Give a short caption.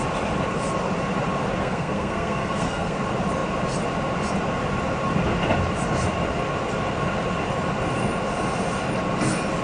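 Inside a Keihan Main Line train running at speed: a steady rumble of wheels on rail with a constant hum and a few faint clicks.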